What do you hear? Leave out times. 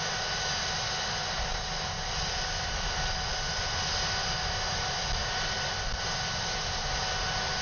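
Rolls-Royce Spey turbofan engines of a Hawker Siddeley Nimrod MR2 running, heard close to an air intake: a loud, steady rush with a high whine.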